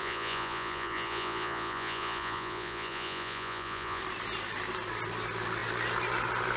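Steady outdoor night ambience picked up by a fixed camera microphone: a low hum under an even hiss, the hiss swelling a little near the end.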